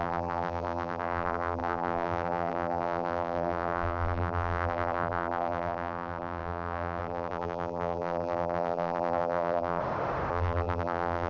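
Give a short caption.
Motorway traffic: articulated lorries and cars passing at speed, a steady wash of tyre noise and engine rumble that swells and fades as each vehicle goes by.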